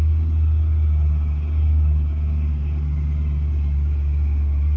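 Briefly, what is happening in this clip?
Low engine rumble of a car being driven slowly along the steel lower deck of a car-carrier trailer.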